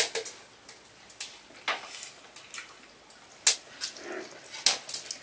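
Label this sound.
cutlery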